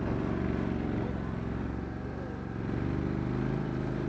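Small engine running steadily under way, its pitch wavering slightly near the middle.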